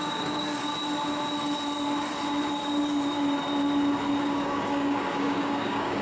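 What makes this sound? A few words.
freight train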